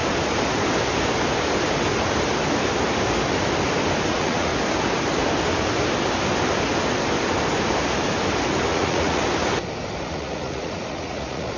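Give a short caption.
River water rushing through a rocky gorge, a steady even roar of rapids.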